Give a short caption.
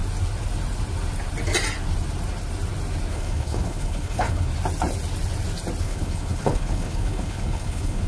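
Stuffed wheat-flour flatbreads shallow-frying in oil in a nonstick pan, with a steady soft sizzle and crackle. A few short clicks of a metal spatula against the pan break in as the breads are turned.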